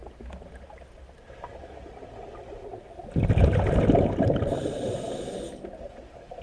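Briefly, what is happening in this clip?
Scuba diver breathing through a regulator underwater.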